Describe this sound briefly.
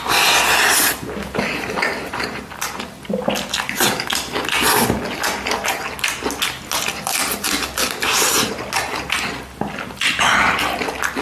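Wooden chopsticks clicking and scraping against a porcelain rice bowl as rice and braised pig's trotter are shovelled in, with close-up sounds of eating and chewing. The sounds come in irregular clicks and short bursts.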